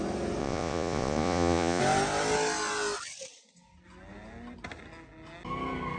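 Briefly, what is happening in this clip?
Cars doing burnouts: engines held at high revs, climbing and dropping again and again, with tyre squeal.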